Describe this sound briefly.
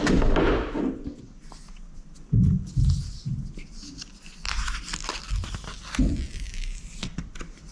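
Rustling and tearing of iPhone 15 packaging: paper wrap and inserts being handled and pulled off, with knocks of the cardboard box and tray on a wooden table.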